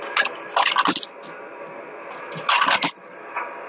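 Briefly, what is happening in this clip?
Plastic toy train coaches being handled on their track: a series of sharp clicks and clattering knocks.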